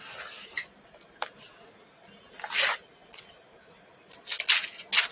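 Paper-and-foil packaging, an alcohol pad packet and a strip of small paper packets, being handled and torn: a series of short crinkling, tearing rasps, the loudest about two and a half seconds in and a quick cluster of them near the end.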